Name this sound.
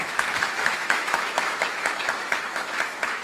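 applause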